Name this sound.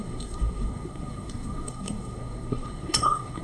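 spoon and bowl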